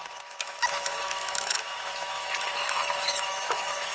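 Gloved hands handling wires and wrapping them with electrical tape: faint rustling and crinkling with a few sharp clicks, one about a second in and another about half a second later, over a faint steady hum.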